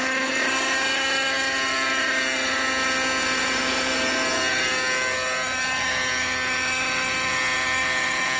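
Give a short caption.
Gasoline-engined radio-controlled helicopter in flight, its engine and rotors running steadily at a constant pitch.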